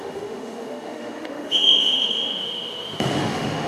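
A referee's whistle gives one long, steady blast of about a second and a half, starting just before the middle. Then the noise of players moving and calling out, echoing in the sports hall, swells up near the end.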